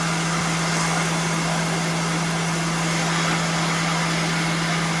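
Hot air rework station blowing steadily: an even hiss of air over a constant low hum.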